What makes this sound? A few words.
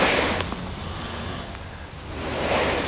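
rustling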